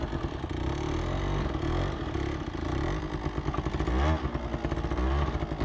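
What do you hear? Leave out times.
A trials motorcycle engine revving up and down in short bursts as the bike picks its way over rocks and roots, with clatter from the bike.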